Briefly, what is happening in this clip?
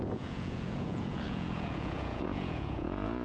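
Yamaha YZ250F 250cc four-stroke single-cylinder dirt bike engine under race throttle, its pitch climbing again and again and dropping back as the throttle is worked through the gears.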